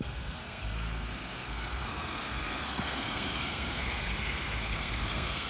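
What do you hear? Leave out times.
Rain on a wet street.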